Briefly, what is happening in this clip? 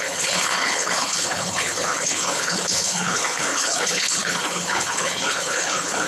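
Dhokla cutlets frying in hot oil in a nonstick pan.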